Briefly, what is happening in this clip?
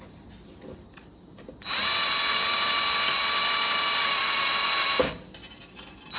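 Cordless drill spinning a metal rod to wind wire into a coil, its motor whining steadily in two runs.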